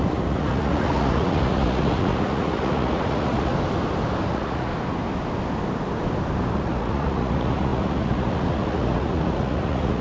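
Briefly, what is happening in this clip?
Ocean surf breaking and washing up a sandy beach: a steady rush of noise that swells a little now and then, with wind buffeting the microphone.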